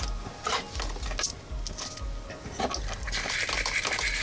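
Handling noises at a soldering bench: a few sharp clicks and taps, then a scratchy rustle for about a second near the end, over a faint low pulsing hum.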